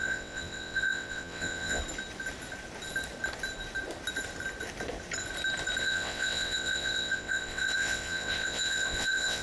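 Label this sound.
dog bell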